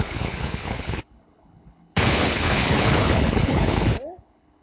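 Pressure cooker whistle letting off steam: a loud hiss for about a second that stops abruptly, then a second, louder hiss of about two seconds that dies away near the end. Each whistle is the cooker venting at full pressure, one of the three whistles counted for cooking the mutton.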